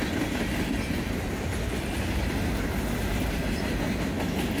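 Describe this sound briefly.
Freight train cars (tank cars, hoppers and boxcars) rolling past at close range: a steady rumble of steel wheels on rail with a continuous clickety-clack over the rail joints.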